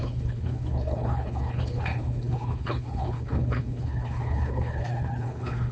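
Soft, scattered chewing clicks of someone eating steamed rice cakes close to the microphone, over a steady low hum, with a pitched animal call in the background.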